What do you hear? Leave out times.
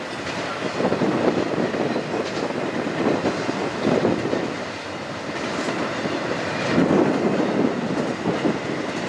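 Intermodal freight train of double-stack container well cars and trailers on flatcars rolling past, a steady rumble with repeated clatter of wheels over the rails.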